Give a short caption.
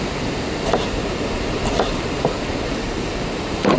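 Cooking work sounds.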